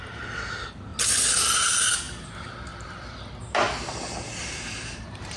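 An aerosol can of starting fluid sprayed in one hiss of about a second into the carburetor of a vintage chainsaw, followed about two seconds later by a single sharp knock as the saw is handled.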